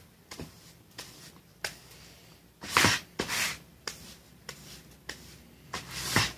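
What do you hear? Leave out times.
Short, scattered rustles and scrapes of a paintbrush working in a cake face-paint palette and of the palette being handled, in three bunches.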